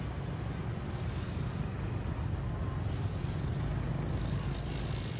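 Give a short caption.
Steady road noise from riding in city scooter traffic.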